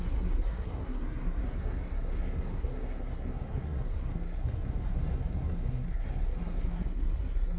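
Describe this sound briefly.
Ferry engine and propellers running with a steady low rumble while the vessel comes in to berth.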